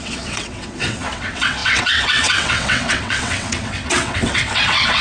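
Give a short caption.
Ultra-thin plastic opening card scraping along the edge of a Huawei Mate 20's back cover, with quick crackling as it works through the adhesive, coming in uneven bursts.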